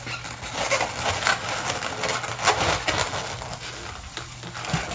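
Latex 260 modelling balloons squeaking and rubbing against each other as they are twisted and worked by hand, in a run of irregular short squeaks and scrapes.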